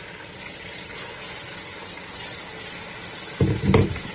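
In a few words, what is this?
frying meat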